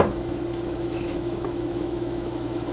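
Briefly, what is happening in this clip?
A kitchen knife chops acorn squash on a wooden cutting board: a few sharp knocks over a steady low hum.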